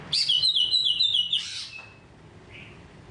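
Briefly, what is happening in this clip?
Male green leafbird (cucak ijo) singing in loud, separate phrases with pauses between them.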